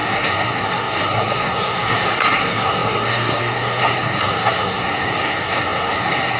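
Hands rolling marinated prawns in dry semolina in a steel bowl and setting them on a plate, over a steady low background hum. One sharp click about two and a half seconds in, and a few faint ticks around four seconds.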